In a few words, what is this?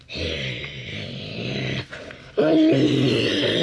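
human voice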